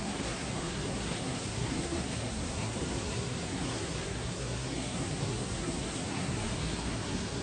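Waterfall pouring and splashing onto rock close by: a loud, steady rush of water.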